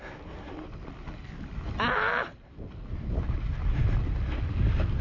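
Wind buffeting the bike-mounted camera's microphone and knobby tyres rolling over grass and dirt as a mountain bike descends, the rumble growing louder from about three seconds in. A brief vocal cry about two seconds in.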